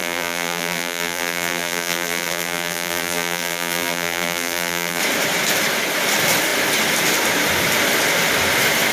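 Paper wrapping crinkling and rustling in the hands, with light crackles throughout, over a steady background hiss.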